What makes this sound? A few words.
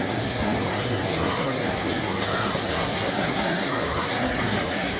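ocean surf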